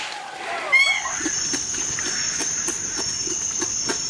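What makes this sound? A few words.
chimpanzee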